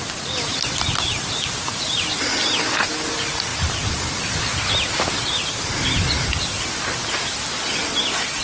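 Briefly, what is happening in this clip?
Mountain nature ambience: faint, scattered bird chirps over wind rumbling on the microphone in gusts.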